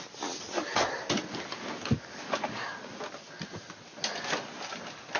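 Mega Nerf blaster firing: one sharp snap about half a second in, the loudest sound, followed by a few softer clicks and the rustle of handling.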